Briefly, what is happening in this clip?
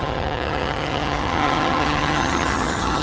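City road traffic: vehicles driving past on the road close by.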